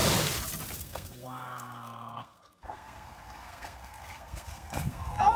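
Snow sliding off a roof in a mass, a loud rushing noise that fades out after about a second and a half. It is followed by a short held tone, then a person's voice near the end.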